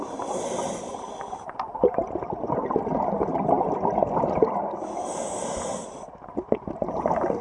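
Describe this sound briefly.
Scuba diver breathing through a regulator underwater: a short hiss on each inhale.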